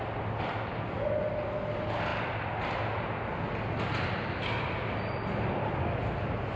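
Ice hockey game on a rink: skates scraping the ice and sharp clacks of sticks and puck, several times, over a steady low hum.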